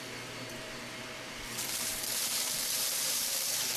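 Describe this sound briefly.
Shark vacuum cleaner running steadily, with repeated bursts of rattling hiss as loose mess-test debris is sucked up.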